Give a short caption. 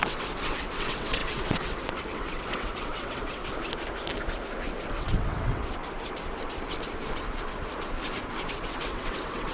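Hands rubbing rapidly back and forth across a person's back over a cotton T-shirt in quick, even strokes: the neurotherapy 'aari' (hand-saw) stroke done with the edges of the hands.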